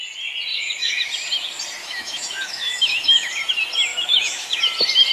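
Many small birds chirping and twittering at once, a dense chorus of short, quick calls that fades in at the start.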